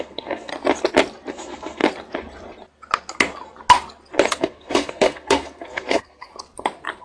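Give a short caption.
Close-up crunching and chewing of hard chunks of edible chalk and clay, many sharp irregular cracks as the pieces are bitten and ground between the teeth.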